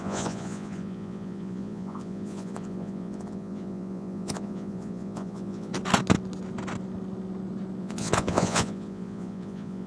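Pages of a spiral-bound paper booklet being turned and handled: short paper rustles near the start, around six seconds in and again at about eight and a half seconds, over a steady low hum.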